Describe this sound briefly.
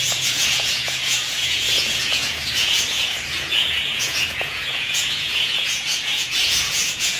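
Many budgerigars chirping and chattering without pause, a dense high twittering that keeps up at a steady level.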